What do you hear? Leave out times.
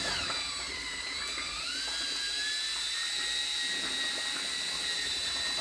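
Cordless drill with a paddle mixer running in a bowl, mixing casting plaster and water into a slurry; the motor whine rises and falls in pitch as the speed changes.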